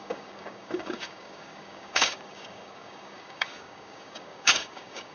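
A few short knocks and scrapes from a garden spade being picked up and handled on soil and paving, the loudest about one and a half seconds in and another sharp one near the end.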